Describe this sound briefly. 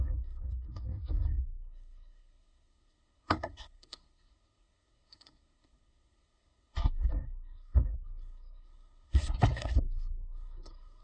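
Irregular clicks, clanks and low thumps of a long wrench and hands working the accessory drive belt and its tensioner in a car's engine bay.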